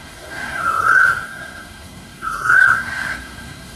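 A bird calling twice, about two seconds apart: each call is a short whistled note that rises and then drops sharply at the end.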